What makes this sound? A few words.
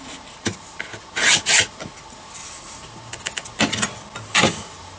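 power tool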